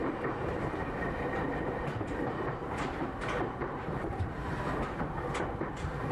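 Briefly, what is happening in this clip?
JR East E231 series 3000 commuter train running: steady rumble of the wheels on the rails.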